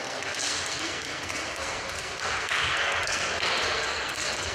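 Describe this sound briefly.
Echoing ambience of an indoor futsal hall: indistinct voices and a few sharp taps.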